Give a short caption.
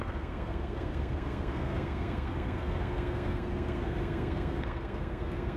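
Class 31 diesel-electric locomotive, its English Electric V12 engine running steadily under power, with the train running along the rails. A constant drone over a heavy rumble, with no break.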